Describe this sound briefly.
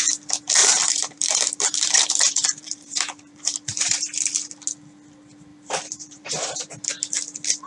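Cellophane-wrapped trading card packs and cards handled with gloved hands: crinkling wrappers and cards sliding against each other in short, irregular bursts of rustling. A faint steady hum lies underneath.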